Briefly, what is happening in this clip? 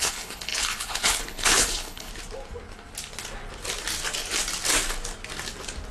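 Plastic trading-card pack wrappers crinkling and tearing as packs are opened and the cards handled: irregular rustling with a few louder sharp crackles.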